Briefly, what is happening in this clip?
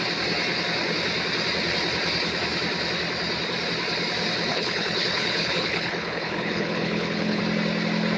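Sawmill saw running and cutting through a teak beam: a steady mechanical drone with blade noise.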